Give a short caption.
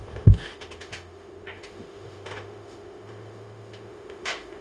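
Laptop keyboard and trackpad being worked: scattered faint clicks and short rustles.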